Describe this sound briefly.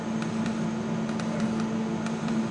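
Chinese CO2 laser cutter running while engraving a slice of bread: a steady mechanical hum with a low steady tone from its fans and pumps, and faint ticks as the head moves.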